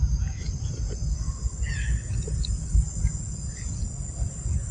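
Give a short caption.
Steady high-pitched drone of insects over a low rumble, with scattered small crunching clicks as a macaque bites into an ear of corn.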